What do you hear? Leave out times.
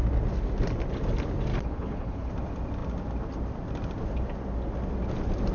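A 2019 Ford Ranger driving on a gravel road, heard from inside the cab. There is a steady low rumble of tyres and drivetrain, with scattered knocks and clicks throughout.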